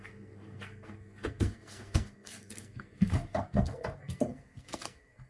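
Glass pot lid being set onto a foil-lined roaster pan and shifted by hand: from about one and a half seconds in, a run of clicks and knocks as it settles on the rim, over a low steady hum.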